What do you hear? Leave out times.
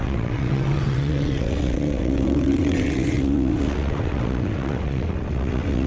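Dirt bike engines running hard, the revs rising and falling again and again as the throttle opens and closes.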